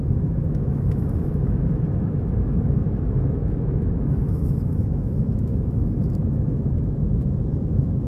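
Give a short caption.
Steady low rumble of jet engines and rushing air heard inside an airliner cabin during the climb.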